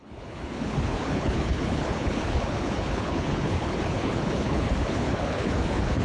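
Ocean surf breaking on a sandy beach, a steady rushing wash with a heavy low rumble from wind on the microphone. It comes in abruptly out of silence a fraction of half a second in.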